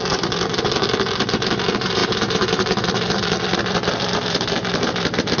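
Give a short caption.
Top Fuel supertwin drag bike engine at high revs during a burnout.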